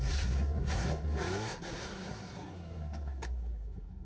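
Pickup truck engine revving up sharply, its pitch rising, then dropping back to a quieter, steadier run for the rest of the time.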